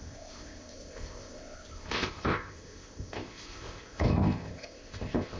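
Several irregular knocks and thumps, the loudest about four seconds in, over a low background.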